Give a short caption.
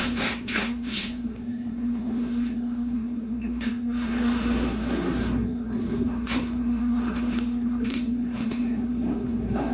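Someone eating instant noodles with a fork.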